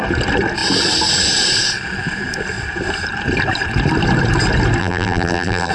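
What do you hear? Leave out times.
Scuba diver breathing through a regulator underwater.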